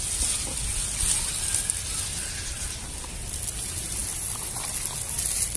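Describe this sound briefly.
Thin plastic bag rustling and crinkling as it is lifted off a potted seedling, over a steady high hiss.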